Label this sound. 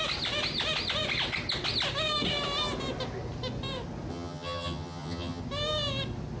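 squeaky toy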